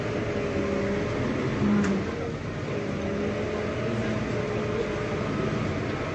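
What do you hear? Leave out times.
Steady machinery noise of a crane's engine running as it lifts and positions a load, with a low hum whose pitch shifts slightly.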